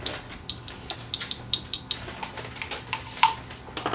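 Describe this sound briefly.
Clicks, taps and light scrapes of a bottle of no-clean rosin flux being handled and its brush cap worked and screwed back on.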